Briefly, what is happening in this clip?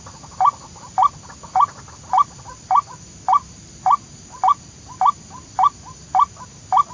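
White-breasted waterhen call.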